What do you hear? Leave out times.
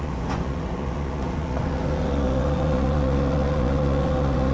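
Plastic crisper drawers and the cover panel inside a GE Profile refrigerator being handled and pulled loose, with repeated clicks, knocks and scrapes. Under them is a steady low hum from the refrigerator running, a unit that would not shut off because ice had built up on its evaporator coils.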